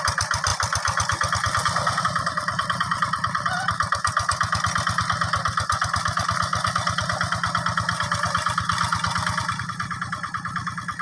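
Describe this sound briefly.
Single-cylinder diesel engine of a Quick G600 hand tractor running steadily while it tills a flooded rice paddy, with a fast, even beat of firing strokes.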